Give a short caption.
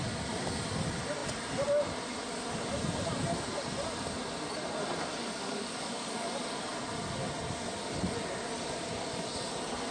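Steady hiss of steam venting from GWR Castle-class steam locomotives standing in steam, with a crowd talking.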